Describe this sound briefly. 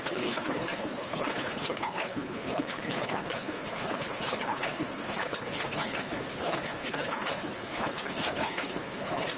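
Marden Edwards B100FF overwrapping machine running, its cam-operated mechanical drive making a steady, dense clatter of rapid clicks and knocks as it wraps small cartons in film.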